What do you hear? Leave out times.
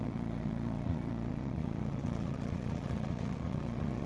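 A small engine on an orange chipper-shredder runs steadily, mixed with the rushing air of a large drum fan blowing across loose indigo leaves.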